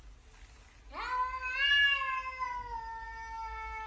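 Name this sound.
cat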